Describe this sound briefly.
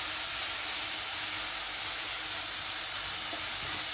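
Sliced mushrooms sizzling in a stainless steel pan while being stirred with a wooden spoon, the spoon knocking against the pan now and then.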